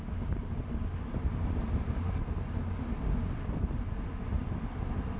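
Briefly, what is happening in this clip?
Steady wind rushing over a bicycle-mounted camera's microphone while riding in a road-race pack at speed.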